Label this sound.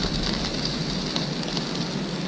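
grilling meat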